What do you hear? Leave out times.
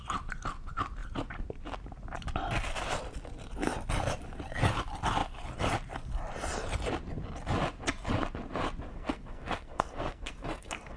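Close-miked crunching and chewing of ice frozen with basil seeds: a dense run of sharp crackles.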